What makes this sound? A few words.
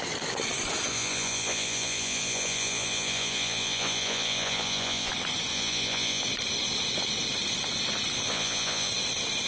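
balloon burner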